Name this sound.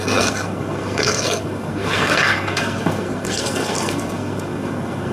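spoon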